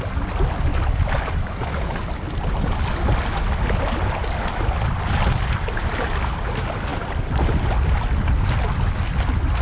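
Wind buffeting the microphone as a steady low rumble, over small sea waves lapping and splashing against breakwater rocks.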